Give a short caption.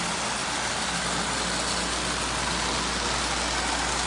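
Several Marx toy electric trains running at once around metal track: a steady, continuous noise of the motors and wheels on the rails.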